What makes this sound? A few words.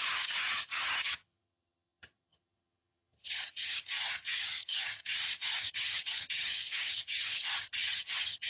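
velcro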